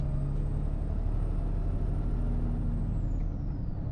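Semi truck hauling a heavy load, its diesel engine and road noise heard inside the cab as a steady low rumble, with a thin high whine that slides down and fades about three seconds in.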